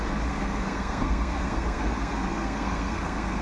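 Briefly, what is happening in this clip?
Inside a Solaris Urbino 18 IV electric articulated bus on the move: a steady low road rumble.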